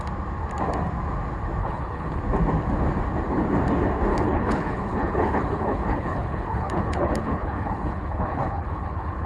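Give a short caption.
Steady rumble and hum of a Meitetsu commuter train heard from inside the passenger car, with a few sharp clicks.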